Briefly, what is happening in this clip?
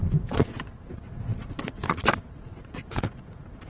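Hand craft work on a cutting mat: irregular sharp clicks, taps and short scrapes from a craft knife, a ruler and a sheet of crinkly decorative film being handled and trimmed.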